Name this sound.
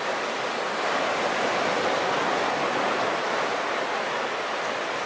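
ocean waves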